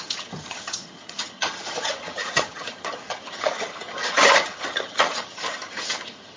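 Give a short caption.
Unboxing handling noise: the plastic-wrapped GoClever TAB A73 tablet and its cardboard box and insert being lifted and moved.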